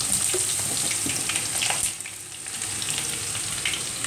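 Sliced onions sizzling in hot sunflower oil in a kadai where mustard seeds are popping, with small crackles throughout. A tap about two seconds in, after which the sizzle is a little quieter.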